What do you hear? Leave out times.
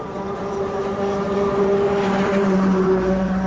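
A motor vehicle's engine running with a steady hum.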